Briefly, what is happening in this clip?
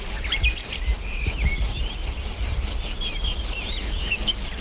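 Outdoor summer ambience: a steady, high insect chirring, with small birds chirping and trilling over it now and then.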